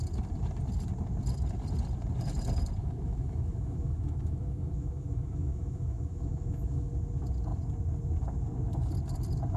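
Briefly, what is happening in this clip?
Car driving on a gravel road, heard from inside the cabin: a steady low rumble of tyres on loose stones and engine noise, with scattered small clicks and rattles.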